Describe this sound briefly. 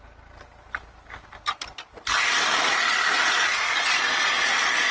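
Handheld power tool cutting through a metal camera pole.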